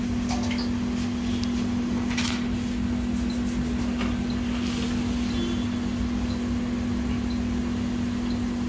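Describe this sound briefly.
A steady motor hum holding one low tone, like a fan or blower, with a few light clicks and taps scattered through it.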